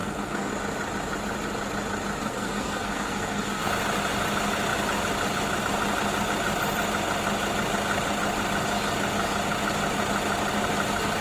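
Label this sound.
vehicle engine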